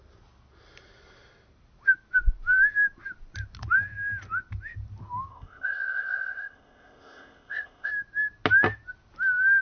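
A man whistling a tune to himself in short phrases from about two seconds in, a clear single note that wavers and briefly drops lower midway. A couple of sharp clicks come near the end as small bottles are handled.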